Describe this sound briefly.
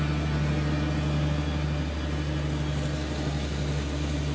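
Vredo VT4546 self-propelled slurry injector's diesel engine running steadily, a low even drone.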